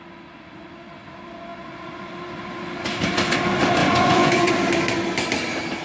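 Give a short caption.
An EP09 electric locomotive hauling a passenger train approaches with a growing rumble and a steady hum.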